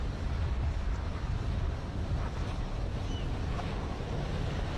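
Wind buffeting the microphone over breaking surf, with the low rumble of a SeaVee center console's quad Mercury 350 outboards running past at speed.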